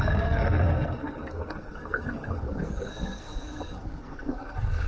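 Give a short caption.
Scuba diver breathing through a regulator underwater.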